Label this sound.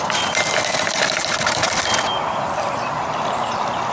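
packet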